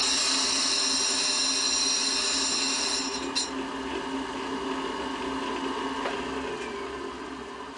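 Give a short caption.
A few clicks and knocks of the grinder's sliding table being set.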